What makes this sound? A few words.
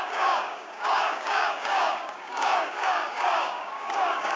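crowd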